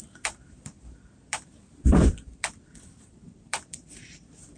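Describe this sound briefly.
Scattered light clicks and taps.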